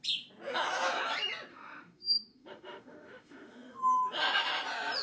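An animal giving two harsh cries, each lasting about a second or more, with short high whistled notes between them.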